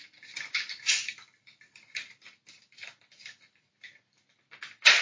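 Hard plastic parts of a Power Rangers Whale Bomber Zord toy clicking and knocking as its legs, wings and joints are repositioned and clipped together: a string of irregular small clicks.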